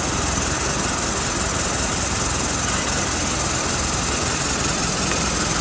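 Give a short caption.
Police motorcycle engine idling close by, a steady even running sound with a faint steady high tone over it.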